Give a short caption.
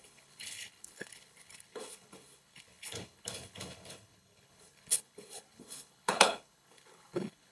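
Crushed cupuaçu seeds being scraped out of a metal pot into a small frying pan.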